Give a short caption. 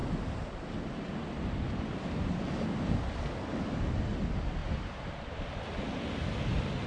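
Rough sea waves surging and breaking on rocks, with wind buffeting the microphone; the rush swells and eases in waves.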